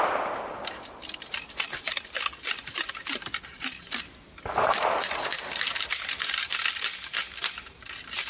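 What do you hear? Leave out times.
Muzzle-loading a patched oversized ball into a model 1807 Jägerstutzen flintlock rifle.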